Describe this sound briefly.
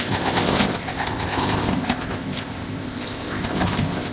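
A flock of domestic pigeons cooing, several low coos overlapping, with a few sharp taps among them.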